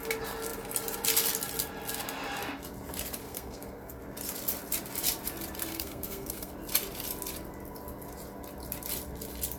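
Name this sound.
aluminium foil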